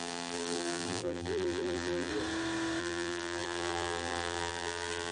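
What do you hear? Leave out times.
Gas V8 pickup truck engines running at high revs under full load while pulling a sled, the pitch wavering up and down as they bog and recover.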